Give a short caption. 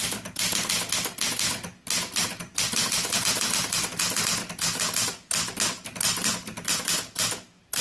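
Keys of a Litton Royal 203 portable manual typewriter striking in quick, uneven bursts of typing with short pauses.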